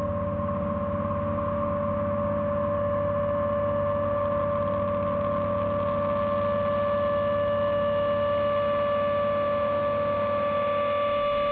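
Dark horror-score drone: a steady low rumble under held metallic ringing tones, with higher tones slowly creeping in.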